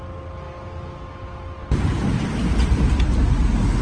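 A steady hum with two tones, then, about two seconds in, a sudden change to louder street noise: road traffic with wind buffeting the microphone.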